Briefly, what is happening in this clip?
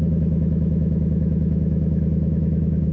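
2013 Ford F-150's 5.0 L Coyote V8 idling through a Flowmaster 50 Series Delta Flow muffler and dual 2.25-inch tailpipes, heard from behind the truck.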